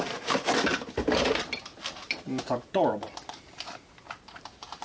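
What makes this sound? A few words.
packaging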